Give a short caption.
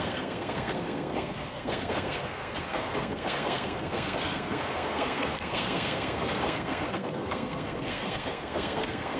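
Train running along the track, a steady rumble with the wheels clicking over rail joints.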